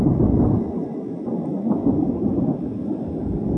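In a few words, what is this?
thunder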